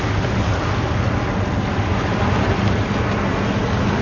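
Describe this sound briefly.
A vessel's engine droning steadily at a low pitch under a constant wash of wind and water noise.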